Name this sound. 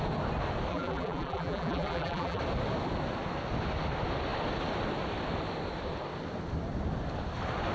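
wind and surf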